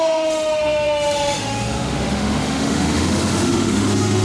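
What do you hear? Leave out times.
Traffic noise.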